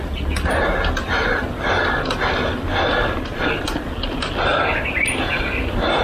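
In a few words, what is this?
motorcycle, breathing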